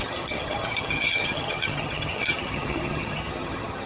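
Pit Barrel Cooker's metal hanging hooks clicking lightly as they are handled and worked into a whole chicken: a few scattered sharp ticks.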